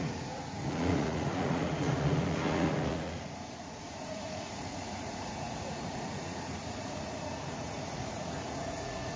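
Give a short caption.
MaxiS automatic carpet washing machine running: its rotating brush discs scrub a wet rug under water spray, a continuous mechanical drone with hissing water.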